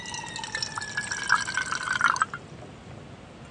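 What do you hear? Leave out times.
Water poured into a pot to make coffee.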